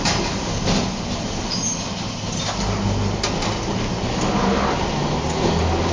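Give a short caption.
Tosaden streetcar with nose-suspended traction motors pulling away, heard from the driver's cab.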